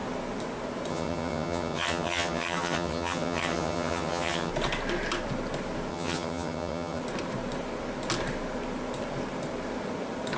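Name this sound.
computer keyboard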